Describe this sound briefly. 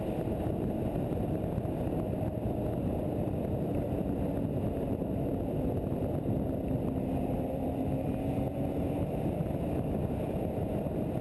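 Snowmobile engine running under way with a heavy rush of wind and track noise. Its pitch eases down and picks back up a few times.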